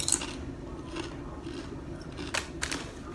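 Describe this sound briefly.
Doritos Tangy Pickle tortilla chips bitten and chewed close to the microphone.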